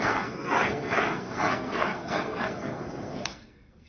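Handheld butane torch flame hissing as it is swept back and forth over wet epoxy resin to pop surface bubbles. It swells and fades about twice a second, then cuts off suddenly with a click near the end.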